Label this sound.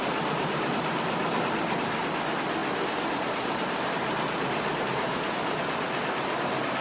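quilting machine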